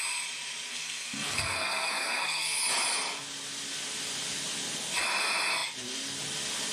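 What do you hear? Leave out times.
Compressed air hissing loudly from a hose connection on a homemade log splitter's hydraulic cylinder, the fitting leaking.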